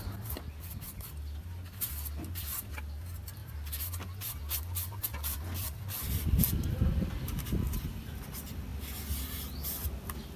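Hand peeler scraping the skin off an elephant foot yam stalk in short, irregular strokes. A louder low bump comes about six and a half seconds in.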